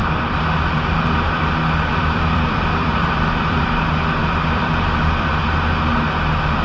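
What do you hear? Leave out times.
Light aircraft's piston engine and propeller droning steadily in cruise flight, heard from inside the cockpit as a loud, even low hum with a rushing hiss over it.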